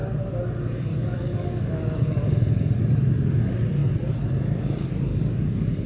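A motorcycle being ridden at a steady pace: its engine and a dense low rumble run throughout, mixed with the sound of other motorbikes in street traffic.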